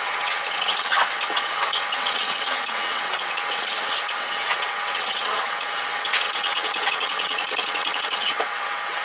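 Fine 1200-grit ceramic stones of a Wicked Edge guided sharpener scrubbing back and forth along a steel knife blade: quick runs of light, high scraping and clicking. The scraping stops about eight and a half seconds in.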